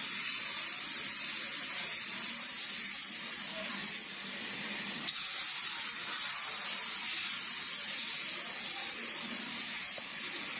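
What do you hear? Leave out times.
Sugar syrup poured into moong dal and gram flour frying in hot ghee in a metal kadai.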